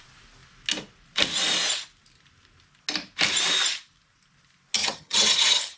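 Cordless power driver run in a series of short bursts, each up to about a second long, with two quick blips near the end, driving bolts into the front bumper.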